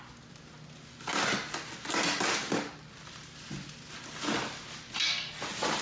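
Clear plastic wrap around a radiator crinkling as it is pulled and handled by hand, in several short bouts, loudest around one and a half seconds in.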